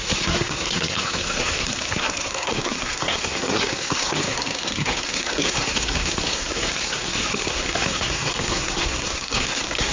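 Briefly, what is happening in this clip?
Mountain bike riding down a rough dirt-and-stone singletrack: tyres rolling and crunching over the ground while the bike rattles and clatters over bumps in many irregular knocks, with a steady rumble of wind on the camera microphone.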